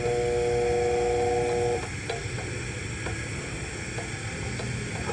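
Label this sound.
welding positioner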